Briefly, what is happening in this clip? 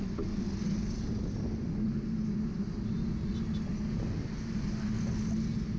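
Steady rush of road traffic and wind on a handlebar-level camera during a ride along a busy street, with motorcycles and cars running alongside.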